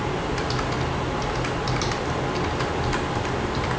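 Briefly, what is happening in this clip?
Typing on a computer keyboard: irregular key clicks over a steady low hum.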